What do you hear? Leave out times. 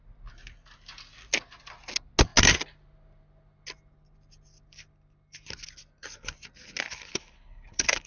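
Clicks and light metallic clatter of tools and circuit boards being handled on a repair bench.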